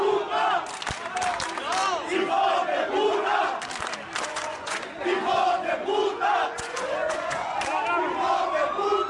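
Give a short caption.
Crowd of protesters shouting in a street clash.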